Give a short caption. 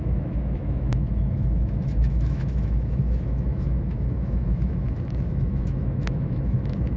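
Car driving steadily, with continuous low road and engine rumble heard from inside the cabin.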